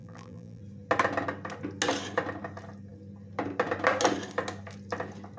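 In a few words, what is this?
ladle stirring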